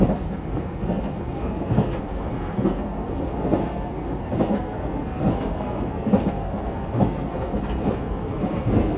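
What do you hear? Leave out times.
JR 381 series electric train heard from inside the passenger car while running at speed: a steady rumble with the wheels clicking over rail joints again and again.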